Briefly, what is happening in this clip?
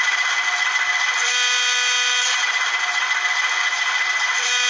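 ESU LokSound 5 Micro sound decoder playing its ALCO 6-539T diesel sound through an 8x12 mm sugar cube speaker in an N scale Atlas RS-1, thin with no bass. The prime mover sound comes on suddenly.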